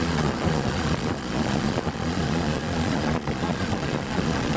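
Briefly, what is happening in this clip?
Light aircraft's piston engine and propeller running steadily at low taxiing revs, heard from inside the cockpit. It is a constant low drone under loud airflow noise.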